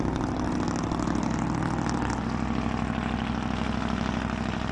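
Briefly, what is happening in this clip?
An engine running with a steady low drone.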